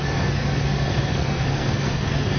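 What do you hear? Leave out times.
Helicopter heard from inside the cabin.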